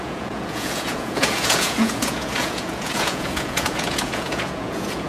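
Packaging rustling and crinkling, with light knocks and clicks, as items are dug out of a cardboard shipping box.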